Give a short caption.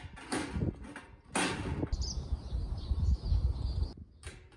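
Stainless steel gastronorm pan and small metal vent parts handled with gloved hands: a run of clicks, taps and scrapes of metal.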